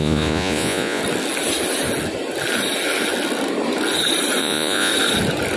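Steady rushing noise of wind and ocean surf below a sea cliff, with wind buffeting the microphone.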